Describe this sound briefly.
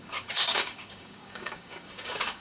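A thick-cut potato crisp, about two to three millimetres thick, being bitten and chewed.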